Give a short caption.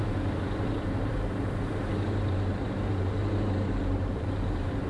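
Diamond DA42's twin engines droning in the cockpit on short final.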